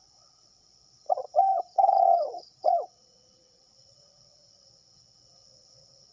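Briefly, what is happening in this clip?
Spotted dove cooing in the sibero call style used to lure other doves.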